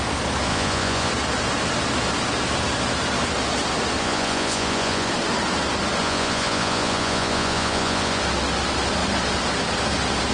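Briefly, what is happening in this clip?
Steady rushing noise over a low electrical hum, with a few faint sharp clicks.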